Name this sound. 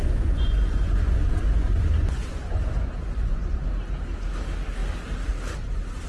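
rumble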